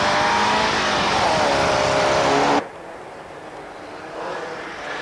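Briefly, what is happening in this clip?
Rally car engines at high revs on a snow stage, pitch climbing as each car accelerates through the gears.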